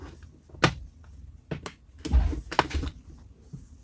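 Plastic parts of a cordless drill's housing being handled and fitted together on a wooden table: a series of sharp clicks and light knocks, the loudest a cluster with a dull thump about two and a half seconds in.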